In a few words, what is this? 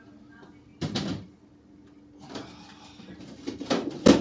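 water tap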